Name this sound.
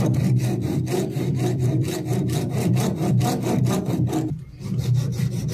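hacksaw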